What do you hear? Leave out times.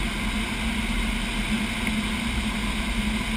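Steady rush of air over the canopy inside a glider's cockpit in flight, with a few faint clicks.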